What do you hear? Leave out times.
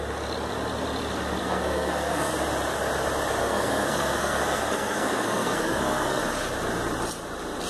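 SUV engine idling steadily.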